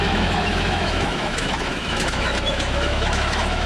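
Massey Ferguson 9500 tractor's diesel engine running steadily under load as it pulls a disc harrow through dry soil, its low note easing briefly near the middle.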